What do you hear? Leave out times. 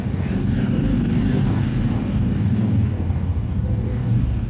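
Road traffic.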